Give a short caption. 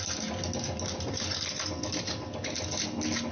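Silver aluminium foil and red foil wrapping paper crinkling faintly as they are folded around a chocolate bar by hand, a continuous run of small irregular crackles.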